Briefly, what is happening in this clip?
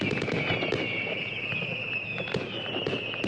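Fireworks display: a rapid, irregular string of sharp bangs and pops.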